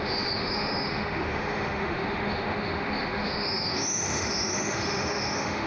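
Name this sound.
birds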